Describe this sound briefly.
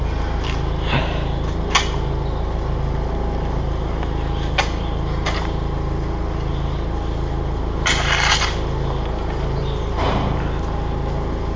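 Wheel loader's diesel engine idling steadily, with a slow pulsing low note.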